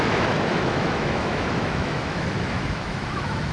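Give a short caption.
Steady rushing noise of sea water and wind on the camera's microphone, with no distinct pitched sound. It shifts abruptly a few times where clips are cut together.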